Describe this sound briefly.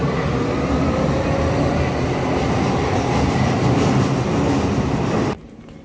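Berlin U-Bahn train pulling away from the platform, its wheels rumbling and its motor whine rising in pitch as it gathers speed.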